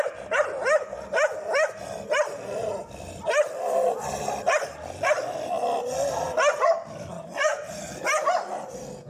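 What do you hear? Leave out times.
Dogs fighting: continuous growling and snarling.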